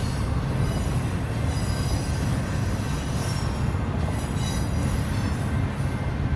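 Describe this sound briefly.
Double-stack intermodal freight train's well cars rolling past.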